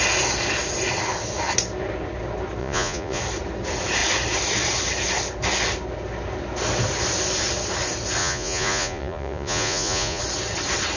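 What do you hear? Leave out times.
Airbrush spraying paint in light coats: a hiss of air and paint that stops briefly again and again as the trigger is let off between passes.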